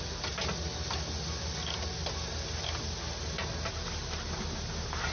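Light clicks and taps from cables and plastic parts being handled inside a desktop PC case, over a steady low mechanical hum.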